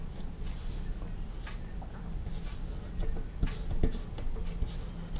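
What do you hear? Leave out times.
Flat paintbrush laying oil paint onto a textured canvas panel: a series of short, scratchy dabs and strokes at irregular intervals, over a low steady hum.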